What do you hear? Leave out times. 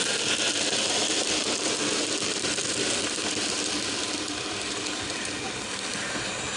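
Z scale model steam train running on its track: a steady hiss scattered with many small, quick clicks from the wheels and rail joints, easing slightly as the train moves away.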